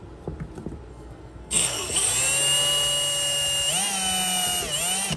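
Cordless drill with a twist bit boring through the plastic wall of a hard case. The motor spins up about one and a half seconds in and runs steadily, then speeds up with a brief dip before stopping suddenly near the end.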